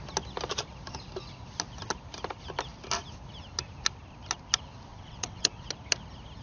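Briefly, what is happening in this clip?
Irregular plastic clicks and clacks from a Hubsan X4 Pro (H109S) radio-control transmitter being handled, its two sticks spun around their limits and its trim buttons and switches pressed during stick calibration.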